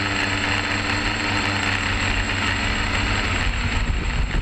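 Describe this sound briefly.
Quadcopter's four electric motors and propellers whining steadily in flight, heard from a camera on the craft.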